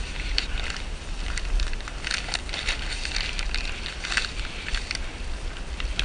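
Dry Postcrete mix pouring from its plastic bag into the hole, the grit making a dense irregular patter of small ticks as the bag rustles, over a low rumble.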